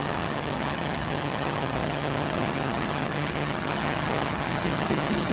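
Steady city road traffic from passing vehicles, including a black London taxi crossing close by. A louder low engine rumble swells about four and a half seconds in.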